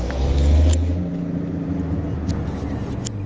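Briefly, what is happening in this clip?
Car driving past.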